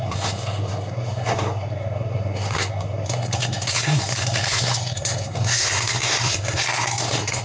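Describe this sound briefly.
Trading card packs being opened by hand: foil pack wrappers crinkling and tearing, and cardboard pack boxes and cards being handled.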